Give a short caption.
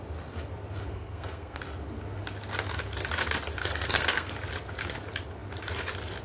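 Biting and crunching a thin piece of white shell stone by mouth.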